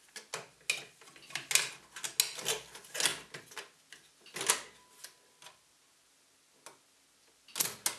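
A cassette tape being handled and loaded into a Palladium stereo cassette recorder: a run of plastic clicks and clatters as the tape goes in and the door is shut. About seven and a half seconds in, a piano-key button is pressed with a sharp double clunk, and just before the end playback starts with low steady tones.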